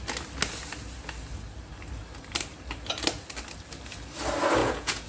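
Scattered light clicks and taps as seasoning is added to noodles in a frying pan, with a short rustling sound about four and a half seconds in.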